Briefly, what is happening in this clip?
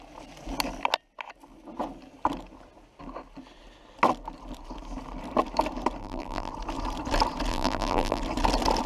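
Mountain bike rolling fast over a dirt forest trail, heard from a camera on the rider or bike: steady wind noise and tyre rumble with rattles and knocks over bumps.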